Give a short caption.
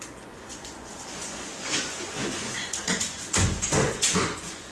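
People moving about a small room: footsteps and shuffling with a series of short knocks and bumps.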